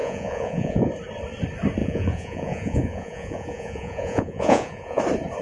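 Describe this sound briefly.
Indian passenger train running, heard from inside a moving coach: a low rumble of wheels on the rails with frequent irregular knocks and rattles.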